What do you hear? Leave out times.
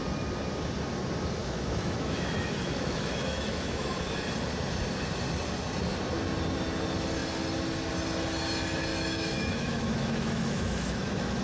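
Freight train rolling by, with steady wheel and car rumble and some faint wheel squeal.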